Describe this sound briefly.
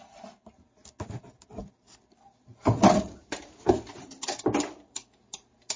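Irregular metallic clinks, knocks and scrapes of tongue-and-groove pliers working on a brass boiler air vent to loosen its top, with handling noise between the louder knocks.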